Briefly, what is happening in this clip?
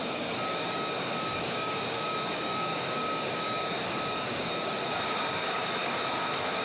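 Military jet engines running at idle: a steady rush with a high-pitched turbine whine.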